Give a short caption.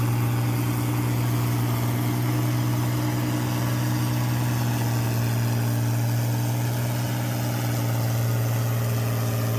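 Antique farm tractor engine running loud and steady at an even pitch.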